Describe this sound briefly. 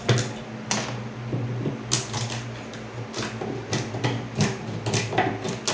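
Hand chisel pared into plywood, cutting out a marked notch: irregular scraping cuts and sharp clicks as wood chips break away.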